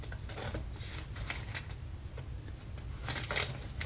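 Cut paper and cardstock pieces rustling and sliding as they are taken out and handled, with a cluster of louder rustles near the end.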